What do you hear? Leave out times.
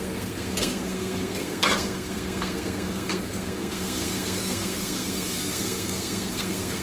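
Food sizzling in a wok while a metal ladle stirs and scrapes it, with scattered sharp clanks of the ladle against the wok. A steady hum runs underneath.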